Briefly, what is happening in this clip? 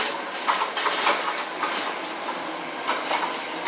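Automated side-loading garbage truck emptying a green-waste cart.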